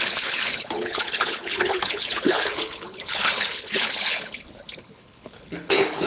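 Salt brine poured over gutted carp: a steady gush at first, breaking into uneven splashes and trickles that die down about four and a half seconds in, then a fresh surge near the end.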